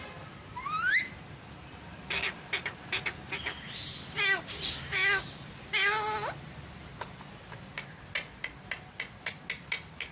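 Alexandrine parakeet calling: a rising whistle, then a string of short squawks, a run of sharp clicks about four a second, and two falling calls near the end.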